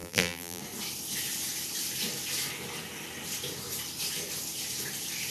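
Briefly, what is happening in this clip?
A few sharp knocks and clatters of kitchen things being handled.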